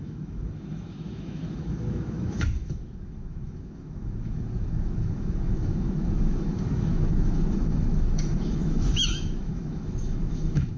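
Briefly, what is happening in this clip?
A few short, sharp calls of brown-eared bulbuls over a loud, steady low rumble.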